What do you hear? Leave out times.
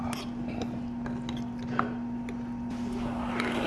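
Utensils clicking against dishes at a meal table, a few sharp clicks and a rustling scrape.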